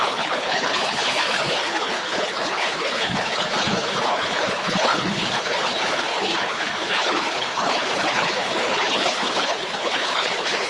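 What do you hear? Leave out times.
Steady sound of a river's running water, an even rush with no bird calls standing out.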